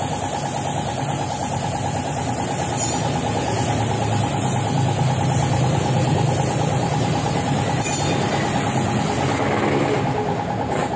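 Paint spray gun hissing, with an air compressor running steadily behind it. Two short, sharper hisses come about three and eight seconds in.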